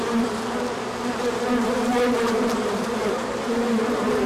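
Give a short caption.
Many honey bees buzzing in flight around the hives: a continuous hum whose pitch wavers up and down as bees pass close.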